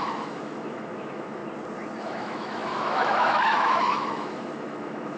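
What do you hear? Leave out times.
A car engine running steadily as the car drives off.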